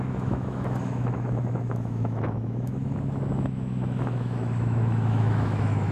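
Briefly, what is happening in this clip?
Volvo B8R bus's rear-mounted diesel engine running while the bus drives along, heard from inside the passenger cabin. It makes a steady low drone over road noise, with a faint high whine that dips and rises.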